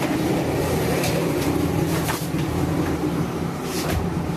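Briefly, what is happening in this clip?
Wooden boards being handled and knocked about.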